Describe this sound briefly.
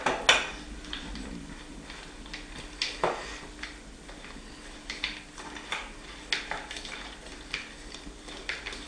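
Hard plastic parts of a metal detector being handled and fitted together: irregular clicks, taps and rattles.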